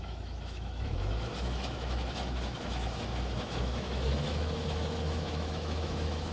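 Tracked rice combine harvester's diesel engine running steadily close by, growing louder about half a second in. A thin steady whine joins it about four seconds in.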